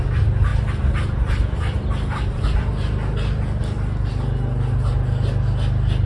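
A dog panting in quick, regular breaths, with a single thump just after the start.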